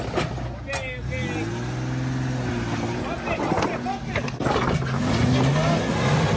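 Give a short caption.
Pickup truck engine working at low speed as it crawls over rock, the drone swelling and easing with the throttle.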